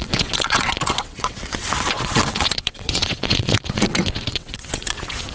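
Clip-on microphone being handled, rubbing and knocking against clothing in dense, irregular crackles and rustles that ease off near the end.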